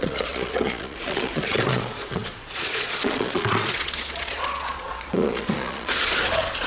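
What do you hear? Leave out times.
Cardboard box flaps being opened and handled, with scattered knocks and taps.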